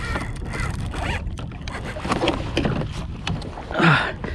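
Wind rumble on the microphone and water noise around a fishing kayak, with a few short strained vocal sounds from the angler as he fights a freshly hooked fish. The loudest of these comes about four seconds in.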